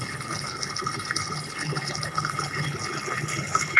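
Paneer tikka masala gravy simmering in a metal kadhai: a steady soft bubbling hiss, with a short sharp clink near the end.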